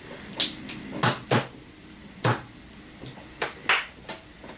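Plastic cups knocked down onto a dresser top during a cups-and-balls trick: about seven sharp, separate taps at irregular intervals.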